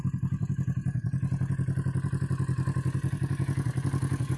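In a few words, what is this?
UTV engine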